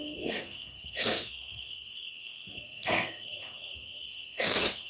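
A woman crying: a pitched whimper trails off at the start, then come three short, sharp sniffling breaths about one, three and nearly five seconds in, the last the loudest. Under it all runs a steady high-pitched background trill.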